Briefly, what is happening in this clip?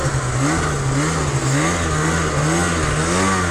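Mountain snowmobile's two-stroke engine revving up and falling back over and over.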